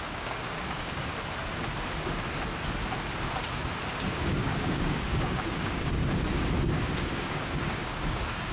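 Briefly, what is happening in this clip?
Steady rain falling.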